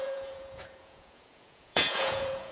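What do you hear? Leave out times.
A short shot-timer beep.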